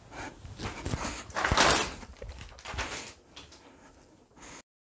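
Someone getting up off a bed and moving away: rustling of bedding and clothes, with creaks and several knocks. It cuts off abruptly to silence near the end.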